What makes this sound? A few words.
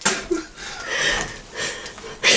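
cat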